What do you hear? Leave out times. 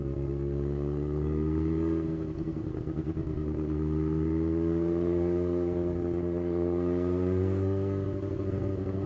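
Kawasaki Ninja ZX-6R's inline-four engine with an aftermarket exhaust, riding in traffic: the revs rise and fall gently several times with throttle roll-offs and pick-ups.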